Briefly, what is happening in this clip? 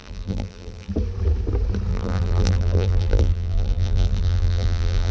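Steady wind buffeting and low rumble on the microphone of a camera carried along on a mountain bike over a dirt track.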